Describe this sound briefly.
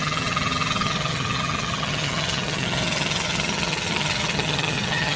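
Small single-cylinder engine of a pagong (turtle tiller) hand tractor running steadily under load as it churns through soft, muddy rice-paddy soil.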